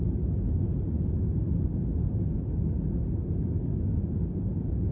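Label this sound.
jet engine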